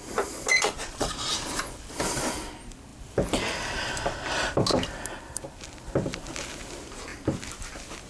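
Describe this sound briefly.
Someone handling equipment in a darkroom.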